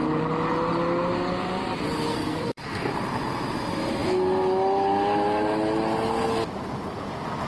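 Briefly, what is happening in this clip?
Lamborghini Huracán V10 engines revving hard and accelerating away, the pitch climbing in several rising sweeps. The sweeps come in short spliced-together passes, each cut off abruptly.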